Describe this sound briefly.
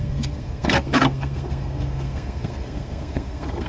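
Plastic drink bottles and cans being set into a refrigerator's plastic door bins and shelf organiser: a string of irregular knocks and clunks. Under them runs the steady low rumble of a construction machine's engine.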